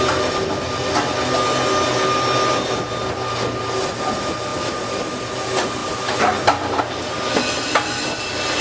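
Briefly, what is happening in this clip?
Concrete pipe handling machinery running.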